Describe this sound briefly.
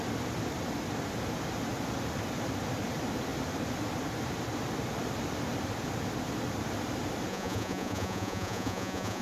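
Steady rushing of water, an even, unbroken noise with no change in strength, like river water pouring through a dam.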